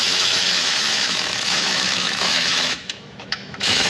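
Power ratchet spinning a bolt, a steady whir that stops for about a second, three seconds in, then starts again near the end.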